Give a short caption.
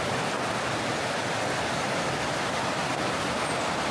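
Steady rush of a shallow, rocky river running over rapids, heard as an even, unbroken hiss.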